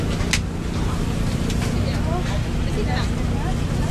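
Outdoor market ambience: indistinct voices of people around the stalls over a steady low rumble and hum, with a single sharp click about half a second in.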